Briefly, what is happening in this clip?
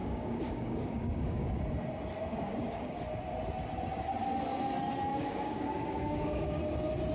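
JR Kyushu electric trains running past at a station: a steady rumble of wheels and running gear on the rails.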